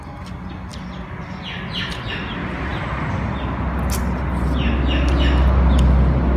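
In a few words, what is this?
birds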